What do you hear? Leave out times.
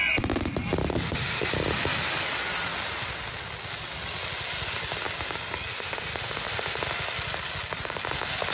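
Fireworks fountains spraying sparks with a dense, rapid crackle.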